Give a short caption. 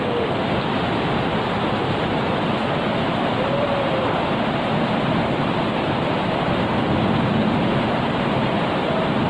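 Steady rain falling on garden plants and a wet paved yard: an even, unbroken hiss.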